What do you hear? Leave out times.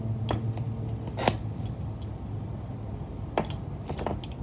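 A few faint, short clicks and ticks.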